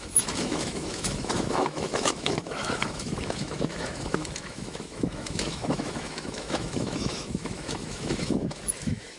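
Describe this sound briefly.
Mountain bike (Deviate Claymore) riding fast down a muddy, rutted singletrack: steady tyre roar on dirt and wind noise on the camera, with frequent knocks and rattles from the bike over bumps.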